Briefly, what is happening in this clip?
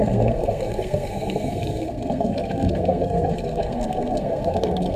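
Muffled underwater rushing and bubbling picked up by a camera in an underwater housing, with a scuba diver's regulator breathing.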